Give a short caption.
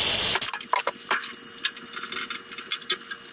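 Scattered clicks and taps of hand tools and aluminium rivet parts on a workbench.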